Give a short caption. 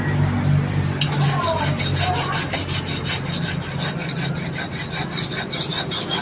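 Kitchen knife being sharpened by hand with a sharpening stone.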